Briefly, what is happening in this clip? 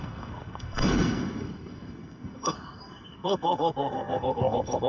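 Consumer aerial firework going off.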